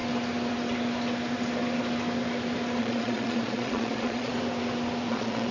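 A steady background hum: an even hiss with a constant low tone and a fainter higher tone, unchanging throughout, like a small motor or fan running.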